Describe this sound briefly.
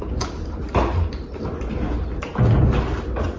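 Scattered soft clicks, taps and rustles of eating at a table: hands picking at grilled fish on aluminium foil and handling food and dishes.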